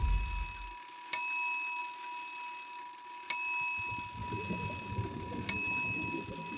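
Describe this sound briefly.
Film soundtrack.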